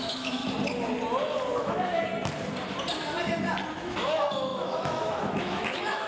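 Live basketball court sound: several voices shouting and calling over one another, with the ball bouncing on the court and short sharp clicks from play.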